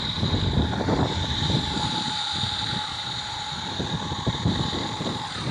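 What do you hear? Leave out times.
Wind buffeting the microphone in uneven gusts, over a steady high-pitched hum.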